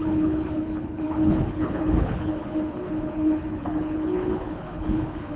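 Hong Kong double-decker tram running on its rails: a steady humming tone over a continuous rumble of wheels on track.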